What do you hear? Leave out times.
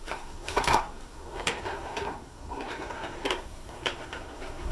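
Light, scattered clicks and knocks of kittens' paws and plastic balls against a Catit Senses Super Roller Circuit plastic ball-track toy.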